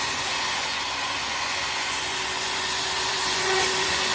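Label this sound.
CNC router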